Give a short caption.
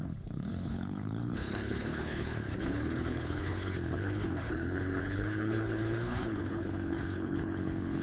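Honda CRF150R single-cylinder four-stroke dirt bike engine, fitted with a 240 big-bore kit, revving and accelerating, its pitch climbing and dropping repeatedly, with sudden jumps in the sound where shots are cut together.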